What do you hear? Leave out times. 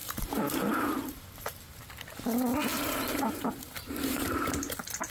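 Domestic hens clucking at close range, low calls coming in a few short runs, with scattered light taps.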